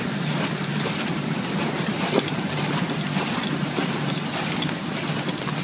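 Insect trilling: one steady high-pitched trill that runs in long stretches of one to two seconds with short breaks between them. The last stretch is the loudest.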